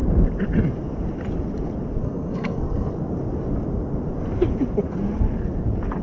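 Wind rumbling on the camera microphone over water sloshing against a kayak's hull, with scattered light clicks and knocks of fishing rods and a reel being handled. The sound cuts out for a moment near the end.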